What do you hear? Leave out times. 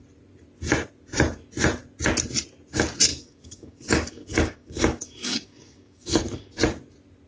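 Kitchen knife chopping cucumber on a plastic cutting board: a run of sharp, irregular knife strikes on the board.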